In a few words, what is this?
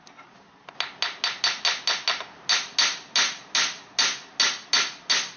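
hammer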